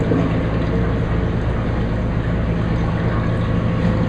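Steady rush and trickle of circulating water with a low, even pump hum from a running reef aquarium system.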